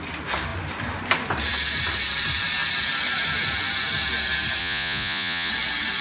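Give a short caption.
Freehub ratchet of a Powertap G3 hub in an ENVE rear wheel buzzing as the wheel spins freely with the cranks still.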